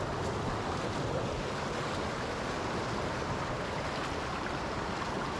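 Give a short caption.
River rapids rushing over boulders: a loud, steady noise of running water.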